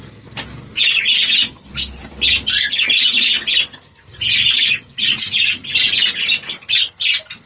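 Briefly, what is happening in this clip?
Cockatiels chirping and squawking in rapid bursts with short pauses, mixed with wing flutters in the cage.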